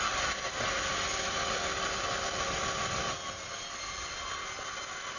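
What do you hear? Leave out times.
Sawmill band saw slicing a rubberwood log into boards.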